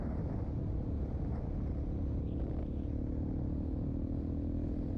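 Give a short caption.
Suzuki DR-Z400 supermoto's single-cylinder four-stroke engine running under way at cruising speed, heard from the rider's helmet over heavy wind rush. The engine pitch climbs slowly.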